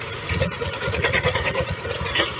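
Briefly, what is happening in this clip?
KitchenAid electric hand mixer running steadily, its beaters churning wet cookie dough in a bowl.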